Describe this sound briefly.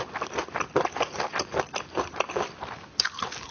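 Crunching and chewing of yellow pickled radish (danmuji), a dense, irregular run of crisp crunches.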